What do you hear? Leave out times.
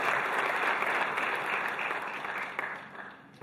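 Large seated audience applauding.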